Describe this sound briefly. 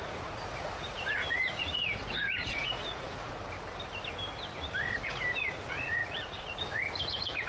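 Small songbirds chirping.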